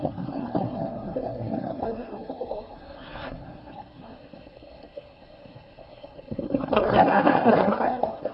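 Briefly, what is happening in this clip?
A scuba diver's exhaled breath bubbling out of the regulator underwater.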